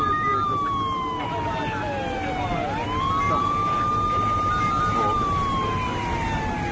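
Police siren wailing: a tone that climbs quickly, holds high, then slides slowly down, starting its climb again about three seconds in and near the end, over a steady low rumble.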